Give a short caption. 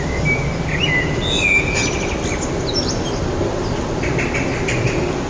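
Eurasian blackbird singing.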